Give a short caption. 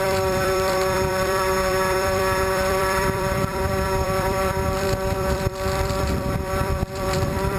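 Twin D2826-6 2200 kV brushless motors spinning 6x4 propellers on a small FPV plane in flight, a steady buzzing drone at a near-constant pitch over a low rushing noise, heard from a camera mounted on the plane.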